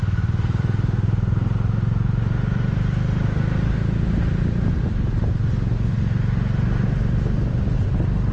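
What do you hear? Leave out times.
Bajaj Dominar 400's single-cylinder engine running steadily at cruising speed, heard from the rider's seat.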